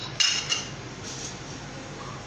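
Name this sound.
kitchen utensils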